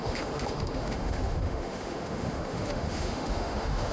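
Shallow river water swirling and lapping around a landing net as a chub is drawn in through the current, with a low wind rumble on the microphone.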